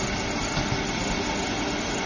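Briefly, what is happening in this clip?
Vande Bharat electric multiple-unit train moving past, a steady, even rolling noise with a hiss from its coaches.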